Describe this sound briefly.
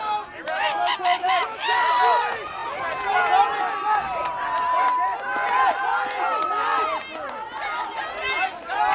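Spectators in the stands shouting and cheering over a babble of crowd chatter, with many voices overlapping.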